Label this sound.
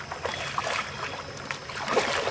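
water splashing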